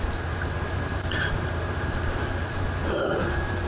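A single faint computer mouse click about a second in, over a steady low hum.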